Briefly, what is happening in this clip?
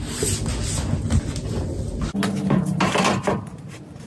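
Paperback books being handled and set down onto the top tier of a rolling book cart: soft shuffling and light knocks.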